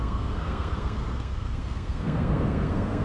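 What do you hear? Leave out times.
Wind rushing over the microphone, with road and traffic noise, while riding an electric scooter.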